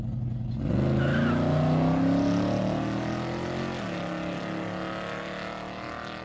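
Drag-strip car launching at full throttle: the engine revs climb for about three seconds, drop suddenly at a gear shift a little after three and a half seconds in, then pull on more steadily as the car runs away down the strip.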